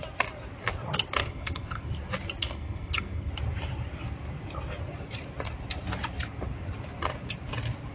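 Close-up eating sounds: irregular sharp clicks and smacks of chewing and chopsticks against a bowl, several a second, over a steady low rumble.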